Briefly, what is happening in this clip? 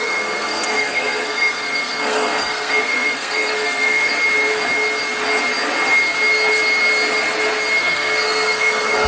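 Oreck XL upright vacuum cleaner running on carpet: a steady motor whine over a hiss of rushing air, swelling a little as the vacuum is pushed back and forth.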